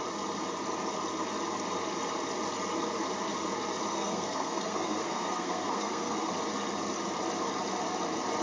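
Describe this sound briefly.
Hoover Optima OPH714D washing machine taking in water through its inlet valve early in a pre-wash.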